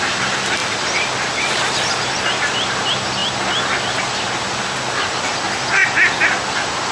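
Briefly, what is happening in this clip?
Mallard ducks quacking in short rapid bursts, several times, over the faint, thin peeping of ducklings.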